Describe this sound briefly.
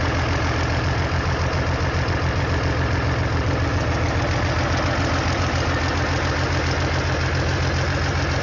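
A 59-litre V12 tank engine running steadily at idle on a test stand, its open exhaust ports giving a loud, rapid, unmuffled firing pulse.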